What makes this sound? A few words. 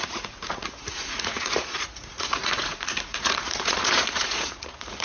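bag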